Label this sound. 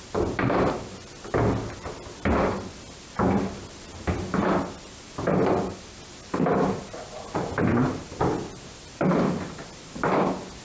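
footsteps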